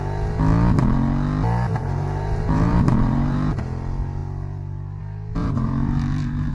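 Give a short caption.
KTM Duke 890 R's parallel-twin engine accelerating away through the gears, its pitch rising and dropping at each upshift and fading as the bike rides off. Clips of the stock exhaust and an Austin Racing V3 Mini slip-on exhaust are cut together, so the sound changes abruptly several times.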